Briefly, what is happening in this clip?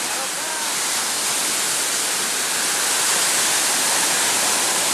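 Ocean surf breaking and washing up a sandy beach: a steady rushing wash that swells and eases gently as the waves come in.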